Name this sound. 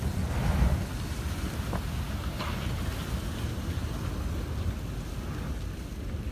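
ship breaking ice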